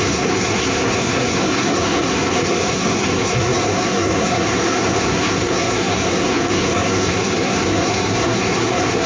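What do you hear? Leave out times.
A steady hum made of several fixed tones, unchanging throughout.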